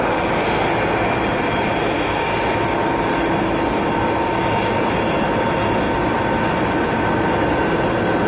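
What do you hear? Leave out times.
Jet airliner engines running.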